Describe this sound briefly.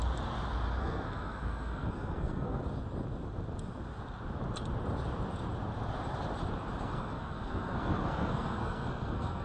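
Skateboard wheels rolling over a concrete sidewalk: a steady rumble that swells and eases, with a few sharp clicks scattered through it.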